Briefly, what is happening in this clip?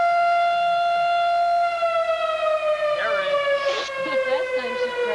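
Outdoor warning siren sounding one long tone.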